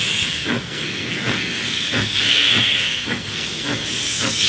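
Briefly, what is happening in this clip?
NSWGR 32 class 4-6-0 steam locomotive working slowly with its cylinder drain cocks open.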